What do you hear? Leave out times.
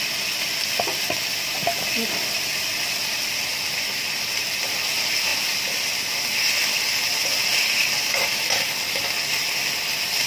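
Chicken sautéing in oil in a frying pan: a steady sizzle.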